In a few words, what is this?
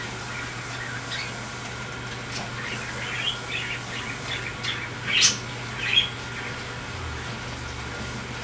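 bird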